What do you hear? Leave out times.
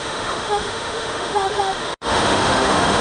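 Faun Rotopress garbage truck running at the curb, its drum turning continuously, while the hydraulic lifter tips a wheelie bin into the back and lowers again. People talk over the machine noise.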